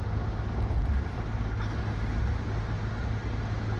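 Steady road noise and low rumble of a moving vehicle, heard from inside it.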